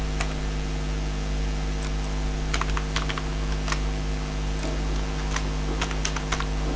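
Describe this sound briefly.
Computer keyboard keys clicking as a password is typed, in short runs of keystrokes with pauses between. A steady low hum runs underneath.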